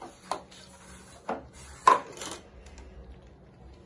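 A few light knocks and rubbing sounds of a homemade balloon hovercraft, a CD disc with a plastic cap, being handled on a tabletop, the loudest about two seconds in.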